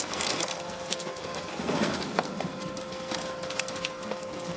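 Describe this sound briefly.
Horizontal baler at work on PET bottles.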